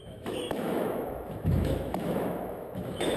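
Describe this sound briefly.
Squash rally.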